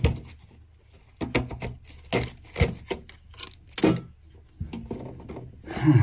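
Irregular clicks and knocks of hands working red and black meter tails and a red plastic fitting jammed behind a consumer unit, the loudest knock about four seconds in, with a longer scrape near the end.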